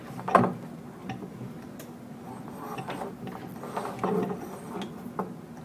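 Electrode cable being pulled by hand through the tubular body of a PR10 retractable probe holder: soft rubbing with scattered light clicks and knocks, one sharper click just after the start.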